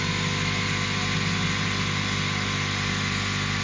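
Steady electrical hum with a hiss, from an aquarium pump running.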